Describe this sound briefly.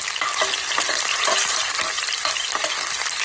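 Half an onion frying in hot oil, a steady sizzle with scattered sharp pops and crackles. The onion is being browned until slightly scorched to flavour the oil for frying the mole's chiles and seasonings.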